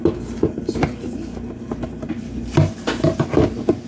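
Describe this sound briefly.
Hard plastic parts of a Mainstays 3-tier cart knocking and clicking together as a leg post is fitted into a shelf bin. The knocks are scattered.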